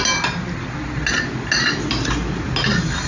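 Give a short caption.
Metal forks and spoons clinking and scraping against ceramic plates while people eat, in irregular sharp clicks that ring briefly.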